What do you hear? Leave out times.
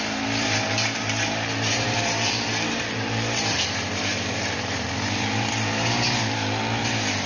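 Petrol two-stroke brush cutters running while cutting grass and scrub, the engine pitch wavering up and down with the load, with frequent sharp ticks and cracks as the blades strike stems.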